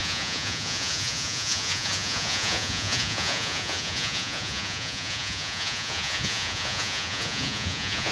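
Steady rain falling in a thunderstorm: an even hiss with many small, sharp drop hits scattered through it.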